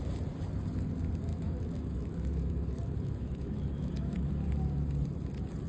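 Fried rice sizzling in a large wok, a steady crackle over a low rumble, with a few faint clicks.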